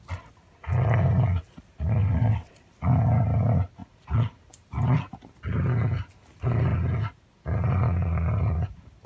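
Dog growling in a run of about eight growls, each up to about a second long with short gaps between, while tugging on a toy held by its handler: play growling in a tug game.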